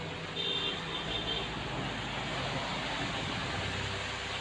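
Heavy truck and car traffic passing close on a wet road: steady tyre hiss and engine noise, with a brief high-pitched tone about half a second in.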